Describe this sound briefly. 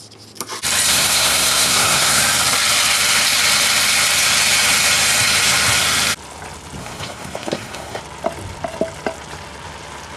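A few knife chops on a cutting board.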